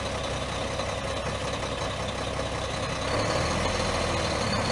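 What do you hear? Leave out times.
Diesel engine idling steadily.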